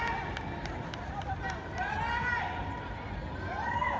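Trackside shouts of encouragement to runners during a 1500 m race: several long, drawn-out calls that rise and fall in pitch, over open-air background noise.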